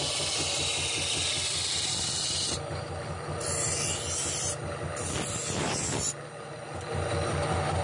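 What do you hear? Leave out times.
Steel sickle blade being sharpened on a spinning grinding wheel.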